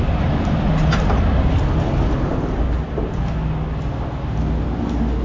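Steady low rumble of running vehicle engines, with a few light knocks.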